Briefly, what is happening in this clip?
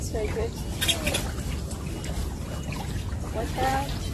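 Children's voices calling and chattering on and off as they climb, over a steady low outdoor rumble of wind and water.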